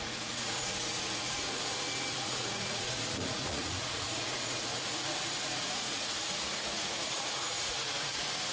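Steady mechanical noise: an even hiss with a constant low hum running under it, and a brief knock about three seconds in.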